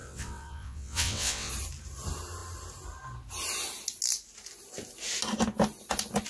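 Work on a plastic car bumper with an 18 mm knockout punch: low rumbling handling noise, then a short loud scrape about three and a half seconds in and a scatter of clicks and knocks near the end.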